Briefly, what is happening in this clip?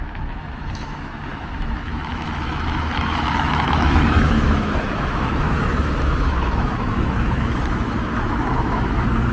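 Street traffic: cars passing one after another, their tyre and engine noise swelling and fading.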